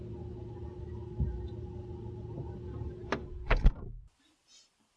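Steady hum of a running freezer heard from inside it. A little after three seconds there are a couple of sharp knocks, and near four seconds the freezer door shuts with a thump. The sound then cuts off suddenly.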